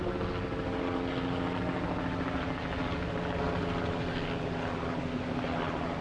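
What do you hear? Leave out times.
Helicopter hovering: a steady, rapid rotor beat under a few held engine tones, at an even level throughout.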